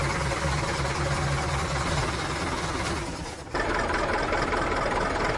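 Vehicle engine running steadily, then an abrupt switch about three and a half seconds in to a louder, rougher engine sound with a fast, even chugging rhythm.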